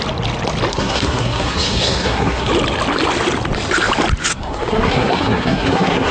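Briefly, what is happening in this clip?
A hooked coho salmon splashing in shallow river water as it is brought in to the gravel bank, with scattered clicks and knocks over the noise of the water.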